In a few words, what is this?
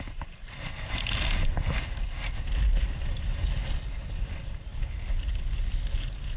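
fish splash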